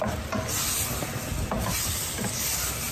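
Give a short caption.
Chunks of meat being stirred with a spatula in a stainless steel pot as they sear in hot oil.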